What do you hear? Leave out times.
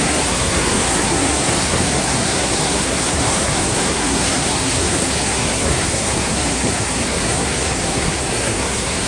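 Large river waterfall: a loud, steady rush of falling white water with no break in it.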